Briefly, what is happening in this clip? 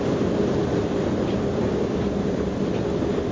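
A long metro escalator running: a steady mechanical drone with an even low hum, heard from on the escalator.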